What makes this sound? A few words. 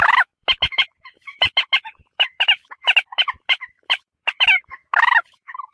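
moorhen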